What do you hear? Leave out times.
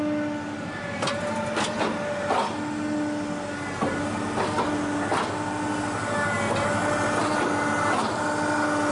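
Hydraulic briquetting press making sawdust briquettes.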